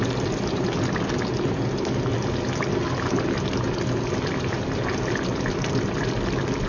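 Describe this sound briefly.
Pot of yam chunks boiling steadily in water on the stove.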